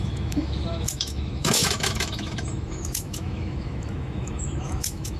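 A few scattered sharp clicks and knocks from kitchen scissors snipping the stems off small brinjals and the trimmed brinjals being set down in a steel bowl.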